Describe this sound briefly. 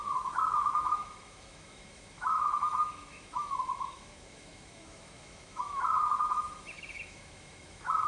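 Caged zebra dove (perkutut) singing.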